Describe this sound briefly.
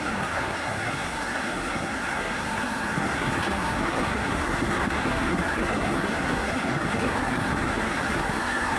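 John Deere 310D backhoe loader's diesel engine running while the loader and hoe hydraulics are worked, its pitch stepping up and down with the load.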